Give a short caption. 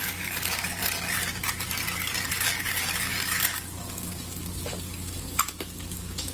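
Sea robin roe and onions frying in a pan, with stirring.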